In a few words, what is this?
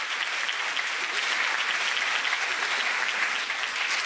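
applause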